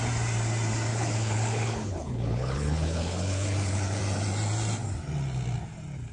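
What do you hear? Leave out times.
Land Rover Discovery engine revving hard, its pitch rising and falling over and over as it pushes through deep mud.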